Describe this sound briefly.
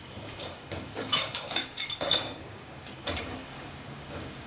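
Scattered sharp metallic clicks and scrapes as a threaded fitting on an old water pipe in the wall is worked by hand, in irregular clusters.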